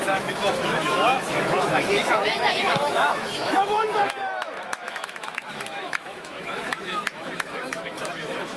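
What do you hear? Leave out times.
Many voices shouting and chattering over one another: football players calling on the pitch and spectators talking.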